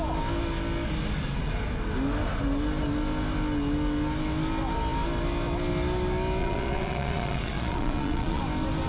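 BMW E36 rally car's engine heard from inside the cabin, pulling hard on a stage with its pitch climbing slowly, under a heavy rumble of road and tyre noise. The revs dip and pick up again about half a second in, and drop once more near the end.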